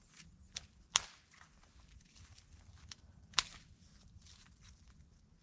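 Dry dead branches being snapped off a fallen tree: three sharp cracks a couple of seconds apart, with soft rustling and crunching in the snow between them.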